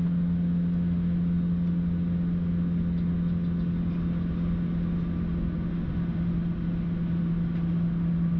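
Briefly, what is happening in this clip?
Boeing 737-800 jet engines heard from inside the passenger cabin: a loud, steady drone with a strong low hum and fainter steady tones over a rush of air noise.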